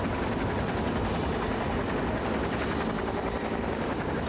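Helicopter running close by, a loud, steady rotor and engine noise with no change in pace.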